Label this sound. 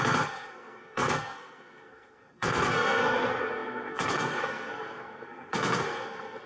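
loudspeaker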